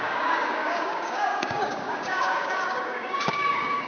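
A volleyball struck by hands during a rally: a few sharp smacks, the loudest about three and a half seconds in, over overlapping shouts and chatter from players and spectators.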